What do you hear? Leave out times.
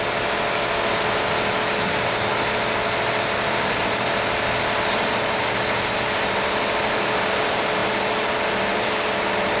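Automatic car washing machine running: a steady mechanical hum over a continuous hiss.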